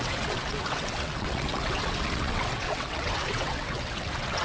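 Steady rush of wind and water aboard a MacGregor 26X sailboat running downwind, the wind rumbling heavily on the microphone.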